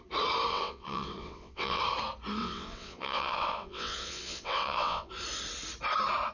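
A man making a string of about eight short, breathy gasps and huffs through bared teeth, about one a second.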